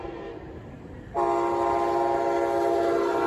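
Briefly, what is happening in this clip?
Amtrak locomotive air horn sounding a chord of several notes for a grade crossing.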